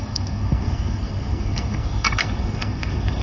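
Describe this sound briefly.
Small scattered clicks and taps of plastic model-car parts being handled and snapped together as a wheel goes onto its axle and the chassis is fitted to the body.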